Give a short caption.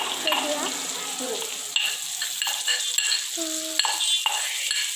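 Chicken pieces sizzling as they fry in a kadai over a gas flame, with a spoon stirring and scraping in the pan and small metal knocks.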